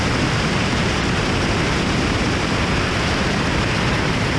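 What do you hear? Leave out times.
Steady drone of a homebuilt light aircraft's engine and propeller in cruise flight, heard from the aircraft itself under heavy wind noise on the camera's microphone.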